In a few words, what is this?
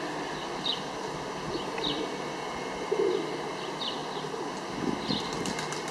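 bird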